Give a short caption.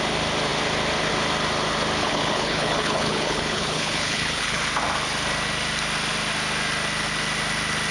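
Engine of a heavy-haulage modular trailer rig running steadily as it moves a long load, an even hum that holds at one level throughout.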